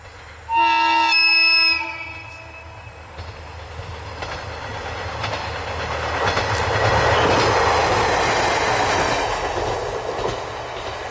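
Noto Railway NT200 diesel railcar sounding its horn once, about a second long, then running past: engine hum and wheels clicking over the rail joints grow to a peak near the middle and fade away.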